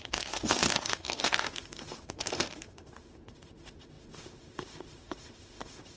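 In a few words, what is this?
card pack wrapper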